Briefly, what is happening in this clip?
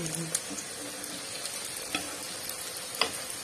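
Zucchini fritters sizzling in hot oil in a frying pan, with a few light clicks of a fork against the pan as they are checked and turned.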